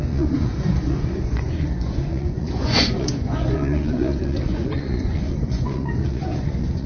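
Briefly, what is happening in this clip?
Steady low rumble of ground vehicles and machinery on an airport apron.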